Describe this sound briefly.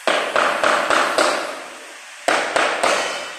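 Claw hammer knocking on a wooden tapping block against the edge of a wood-look floor plank, driving its joint closed. The taps come in several quick runs of sharp knocks, each ringing briefly.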